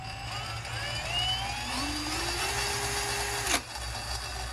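Milwaukee brushless cordless drill mounted on a minibike, run on its trigger to spin the go-kart rear wheel through its drive belt. The motor whine rises in pitch as it speeds up, holds steady, then stops suddenly with a click about three and a half seconds in.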